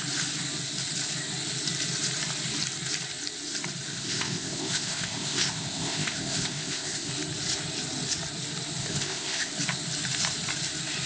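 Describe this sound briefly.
Gloved hands squeezing peeled ripe papaya to a pulp in a basin of water and rice bran: irregular wet squelching and sloshing, with plastic gloves crinkling, over a steady hiss.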